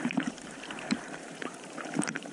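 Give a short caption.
A GoPro's mic underwater in its sealed housing: a muffled, steady hiss with scattered gurgles and clicks.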